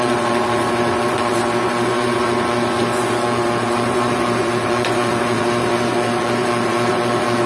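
Ceiling fan running: a steady electrical hum of several even tones over a soft hiss.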